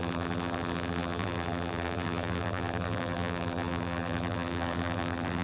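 M152 combine harvester working close up as it cuts standing wheat: a steady engine drone under the noise of its reel, cutter bar and threshing machinery, unchanging throughout.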